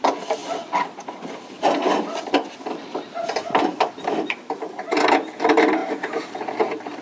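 Irregular scraping, rubbing and clicking of an aluminum rain gutter being handled and worked on at the eave.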